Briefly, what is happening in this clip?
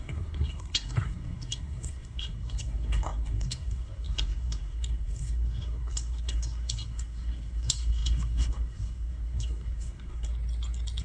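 British shorthair kitten eating raw minced meat: wet chewing with many small, irregular clicks of its mouth and teeth.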